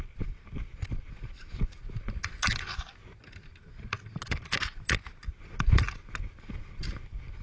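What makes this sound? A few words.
footsteps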